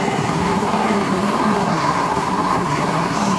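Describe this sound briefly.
A motor running steadily with a loud, even droning hum.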